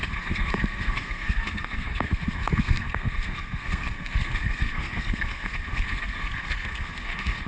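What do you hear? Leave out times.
A dog trotting and running on asphalt, heard from a camera strapped to its body: irregular footfalls with sharp claw clicks and low thumps from the harness.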